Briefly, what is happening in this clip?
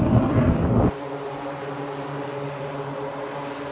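A loud low rumble.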